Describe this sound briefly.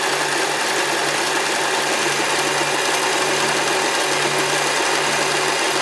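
W6 N 1800 mechanical sewing machine running steadily, sewing an overlock stitch through stretchy fabric.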